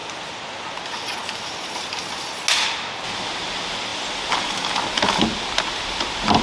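One sharp metallic clack about two and a half seconds in, then a run of lighter knocks and clatters as a metal ladder is loaded into a Jeep's rear cargo area.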